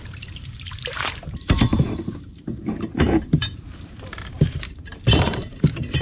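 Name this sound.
water splashing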